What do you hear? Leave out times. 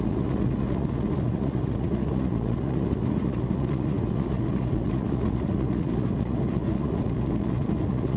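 Steady, mostly low-pitched cabin noise inside a Boeing 777-300ER in its climb: the GE90-115B engines at climb thrust and airflow over the fuselage, unchanging throughout.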